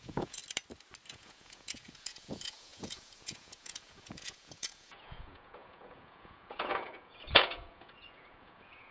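Small metallic clicks and clinks of hand work on a garden tractor's hydrostatic control linkage, with a few louder knocks in the second half.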